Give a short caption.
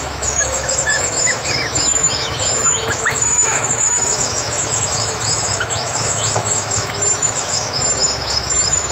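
Insects chirping in a steady, high-pitched pulsing trill, with scattered short bird chirps over it.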